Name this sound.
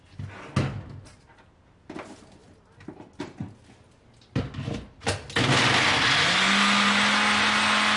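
blender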